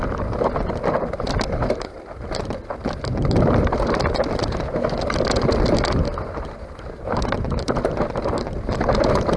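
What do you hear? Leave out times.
Mountain bike rolling fast down a dry dirt and rock singletrack: tyres crunching over gravel, the bike rattling over bumps, and wind buffeting the camera's microphone. The noise rises and falls with speed.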